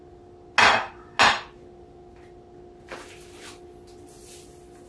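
Two sharp knocks in a kitchen, about two-thirds of a second apart, like cookware or utensils being set down hard, followed by faint rustling, over a faint steady hum.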